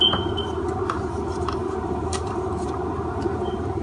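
Steady room hum with a few light clicks and a brief high squeak just after the start.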